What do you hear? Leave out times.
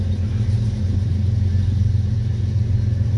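Canadian National diesel locomotive approaching at the head of a train, its low engine rumble growing steadily louder as it draws near.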